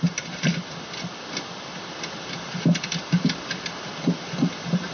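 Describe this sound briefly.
Irregular light knocks, taps and metallic clicks of a 1/4-inch bolt and lock nut being fitted by hand through the hinge of a sheet-metal barrel mount and wooden stock, with the parts knocking on a wooden bench.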